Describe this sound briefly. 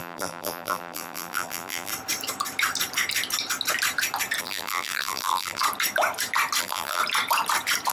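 A metal fork beating eggs in a ceramic bowl.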